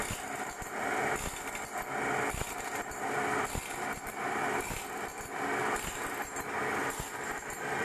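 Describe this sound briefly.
Automatic band saw blade sharpening machine running, its abrasive grinding wheel working down the teeth of a wide sawmill band blade one after another. The grinding of stone on steel comes with a fast, even mechanical rhythm that runs steadily throughout.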